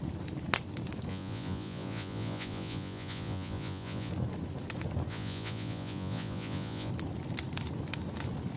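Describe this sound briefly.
Split logs burning in a wood stove's open firebox: a faint low rumble of flame with scattered sharp crackles and pops throughout.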